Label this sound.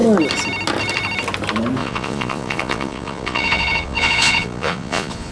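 telephone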